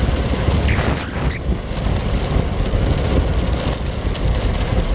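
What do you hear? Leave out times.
Steady rolling noise of wheels on coarse asphalt during a ride, with wind on the microphone.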